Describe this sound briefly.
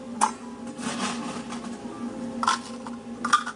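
Ice cubes scooped with a stainless steel ice scoop and tipped into clear plastic cups, clattering in a series of clinks and rattles over a steady low hum.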